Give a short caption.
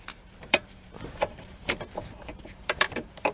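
Gear selector cable ends and linkage on a gearbox being worked by hand: scattered sharp clicks and metallic clinks.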